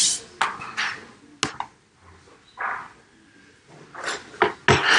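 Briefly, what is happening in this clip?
A paintbrush scrubbing briefly across canvas.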